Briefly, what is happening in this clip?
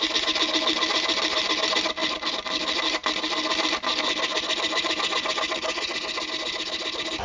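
Hand-held frame carbon saw cutting through a carbon-fibre handlebar held in cutting guides.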